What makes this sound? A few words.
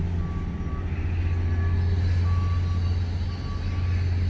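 reversing alarm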